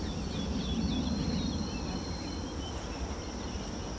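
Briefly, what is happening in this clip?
Evening chorus of crickets and other insects.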